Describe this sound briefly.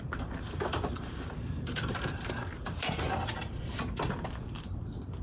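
Scattered clicks and knocks of hand tools, wood and a bench clamp being handled on a workbench.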